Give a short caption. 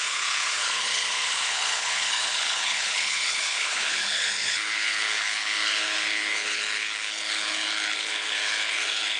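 A table saw cuts through a wooden board with loud, steady cutting noise. After a short dip, a planer runs with a steady hum as wood is fed through.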